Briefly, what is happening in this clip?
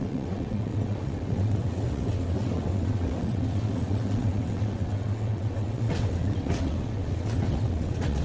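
Two passenger trains crossing on adjacent tracks, with the coaches of one running close past the other: a steady loud rumble with the clickety-clack of wheels over rail joints, sharp clicks coming at irregular intervals.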